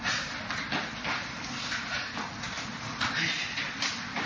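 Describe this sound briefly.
Irregular slaps and knocks of forearms and hands meeting as two Wing Chun practitioners trade strikes and blocks at close range, a few sharper contacts standing out. Under them runs a steady background hiss.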